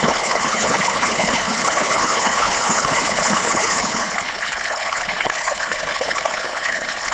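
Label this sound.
stream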